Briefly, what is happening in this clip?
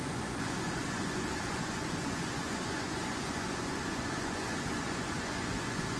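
Steady industrial machine noise from a running potato-processing line (peeler discharge and conveyor belts), a continuous even rumble with a faint high steady whine over it.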